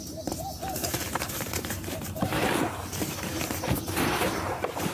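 Hands crushing and crumbling lumps of dry mud: a stream of sharp crunches and crackles, with a thicker gritty rustle of crumbs being rubbed together around three and four seconds in.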